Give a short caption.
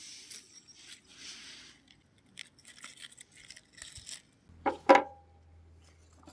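Paper bread bag rustling and crinkling as it is handled, in two bouts.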